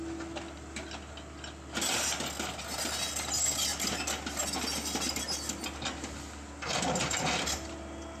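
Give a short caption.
Komatsu hydraulic excavator's diesel engine running steadily, with a hydraulic whine that cuts in and out as the arm and bucket work. Over it come stretches of scraping and crunching as the bucket tears through soil and tree roots, and a few sharp knocks.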